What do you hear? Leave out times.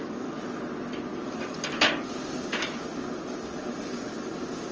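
Tomahawk steaks sizzling on the hot grate of a pellet grill with the lid open.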